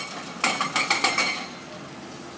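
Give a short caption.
Excavator-mounted hydraulic breaker hammering concrete in several long bursts of rapid blows with short breaks between.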